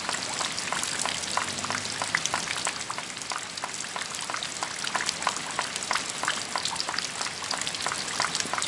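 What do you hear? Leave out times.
Steady, dense crackling, like rain pattering or food frying.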